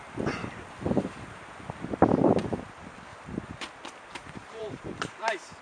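Boxing gloves landing a quick run of punches on a sparring partner's raised gloves, heard as a series of short sharp smacks. Near the end a voice shouts "Дай!" ("Give it!") to urge the puncher on.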